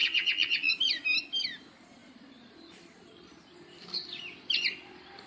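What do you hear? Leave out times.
Sooty-headed bulbul (kutilang) singing.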